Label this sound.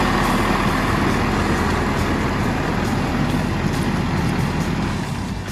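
tractor engine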